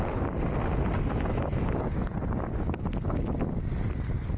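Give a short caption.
Wind rushing over the microphone of a Honda Beat scooter moving through rain.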